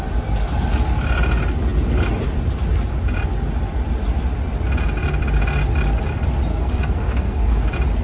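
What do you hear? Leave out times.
Amtrak passenger train running along the track, heard from inside the coach: a loud, steady low rumble of wheels on the rails.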